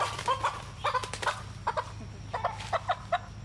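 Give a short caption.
Chickens squawking and clucking in a rapid series of short, loud calls as they are caught by hand from their roost in the bushes.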